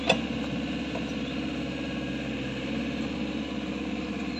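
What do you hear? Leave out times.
Mini excavator's diesel engine running steadily, with three sharp knocks.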